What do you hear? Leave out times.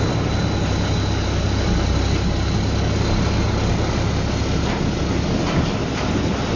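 Heavy diesel semi truck engine running steadily at low speed as it tows a house on a multi-axle house-moving trailer, with a thin steady high whine over it.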